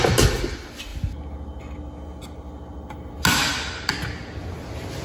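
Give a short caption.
Plastic and metal clacks and thunks as an air-conditioner disconnect pull-out is pushed back in and its metal cover shut.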